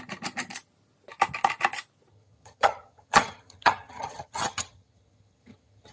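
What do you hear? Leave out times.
Hands handling and opening a soldering station's plastic housing: irregular clicks, knocks and scraping of plastic.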